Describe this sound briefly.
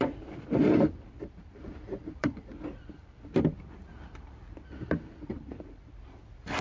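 Hands working a car's plastic footwell trim and its clips loose: a handful of sharp clicks and knocks.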